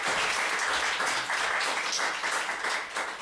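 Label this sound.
applause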